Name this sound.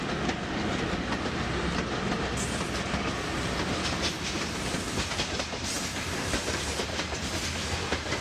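freight train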